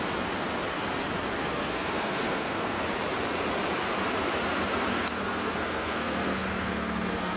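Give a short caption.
The swollen Godavari River in flood, its floodwater rushing with a steady, even noise.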